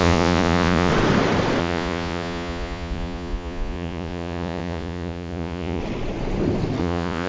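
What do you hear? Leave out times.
Gentle sea waves breaking and washing up a sandy, rocky shore.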